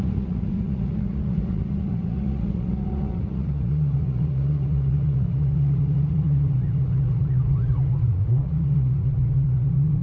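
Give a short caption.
Honda Civic Type R EP3's four-cylinder engine heard from inside the cabin on the highway, with a loud drone.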